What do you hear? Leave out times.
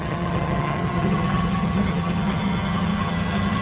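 Cadet go-kart engine heard from on board, its pitch climbing as the kart accelerates and falling as the driver lifts for corners.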